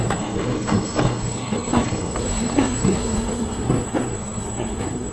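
Passenger train coaches running past close by: a steady rail rumble with irregular clacks of the wheels over the rail joints.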